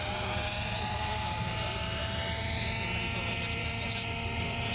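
Radio-controlled scale model UH-1B Huey helicopter in flight: a steady motor whine with rotor noise underneath, its pitch drifting slightly as it flies past.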